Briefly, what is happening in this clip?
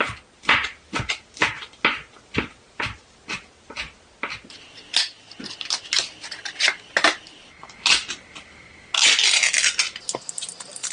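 Kitchen knife chopping on a wooden cutting board, a run of sharp separate knocks as herb leaves are cut.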